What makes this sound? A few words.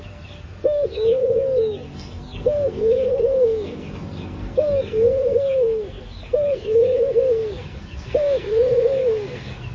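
dove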